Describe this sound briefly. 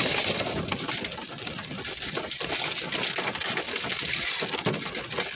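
Takeout food wrappers, foil and paper, rustling and crinkling as the food is unpacked and handled, in a run of short crackles.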